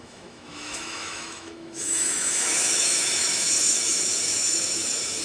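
A man breathing: a faint breath about half a second in, then one long, steady hissing breath of about four seconds as he settles into a trance state before speaking.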